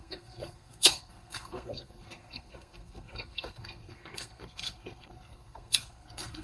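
Chewing and biting on Hot Cheetos-crusted king crab legs: a run of short, sharp clicks and crackles, the two sharpest about a second in and near six seconds.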